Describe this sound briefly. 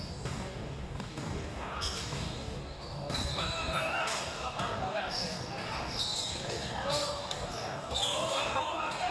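Indoor basketball game in an echoing sports hall: the ball bouncing on a wooden court amid players' feet, short high shoe squeaks, and players calling and shouting.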